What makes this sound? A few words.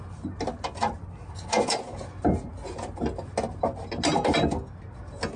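hand tools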